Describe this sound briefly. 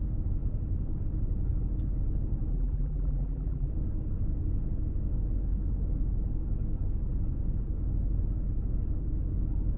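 Car engine idling steadily, a low rumble heard from inside the parked car's cabin.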